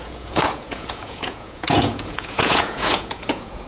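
A few short, scattered rustling and handling noises, four or so brief scuffs and rustles at a counter.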